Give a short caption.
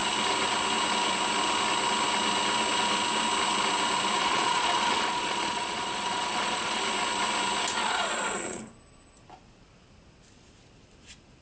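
VFD-driven metal lathe running steadily with a high whine, its collet chuck spinning a steel tee bolt blank against a chamfer bit.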